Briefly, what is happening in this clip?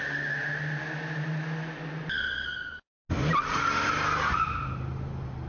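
Car tyres squealing in a long skid over a steady low engine hum, in three stretches broken by two short silences.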